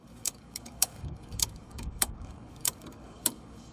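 Ratchet mechanism of an Erickson Winder tie-down strap clicking as its handle is cranked to tighten the strap: a series of sharp clicks, roughly one every half second.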